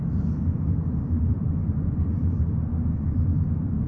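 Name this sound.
car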